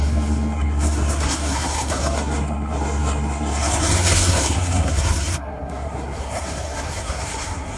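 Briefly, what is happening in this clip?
Electric drivetrain of an Axial SCX10 scale RC crawler whining as the truck crawls over logs, its motor and gears rising and falling with the throttle.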